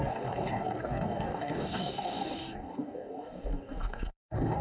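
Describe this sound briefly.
A scuba diver's regulator breathing, heard underwater through the camera housing.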